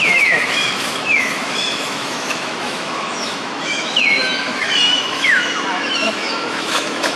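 Repeated short, high animal calls that slide down in pitch, several overlapping at different pitches, with a few faint clicks over steady outdoor hiss.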